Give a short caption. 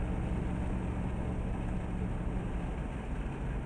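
Emergency vehicle's engine and road noise heard from inside the cab.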